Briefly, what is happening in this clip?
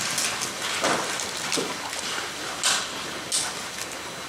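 A quiet room full of people.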